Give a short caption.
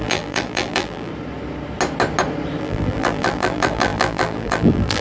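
A hammer tapping on a 17 mm socket to drive a new oil seal onto the gear shaft of a Honda CD 70 engine. The taps come as sharp metallic clinks in quick runs of several strikes, with short pauses between the runs.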